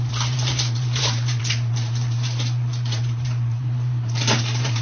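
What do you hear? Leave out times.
Pokémon trading cards being handled, with soft scattered rustles and light clicks, over a steady low hum.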